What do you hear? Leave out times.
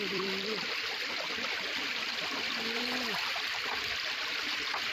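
Water streaming and spraying off the mesh of a raised bamboo-framed lift net (dharma jal) back into shallow floodwater.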